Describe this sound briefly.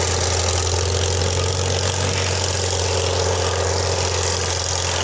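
Farmall Super M tractor's four-cylinder engine running steadily at a constant speed while the tractor is driven.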